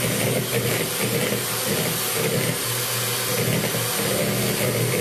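Electric hand mixer running steadily, its beaters whipping powdered chantilly mix with ice-cold milk in a plastic bowl as it turns into whipped cream.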